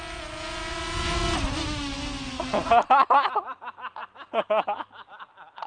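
Small quadcopter drone's propellers whining overhead at a steady pitch, then sinking in pitch over about a second and a half as the drone slows and descends. About three seconds in, it gives way abruptly to people laughing in short bursts.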